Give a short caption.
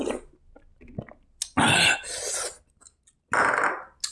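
Close-miked eating sounds: wet chewing and mouth noises in about half a dozen separate short bursts.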